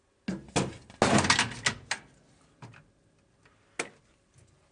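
A bowling ball knocking and thudding through a Brunswick GS-X ball accelerator: a run of heavy knocks, densest about a second in, then single knocks a little later and again near the end.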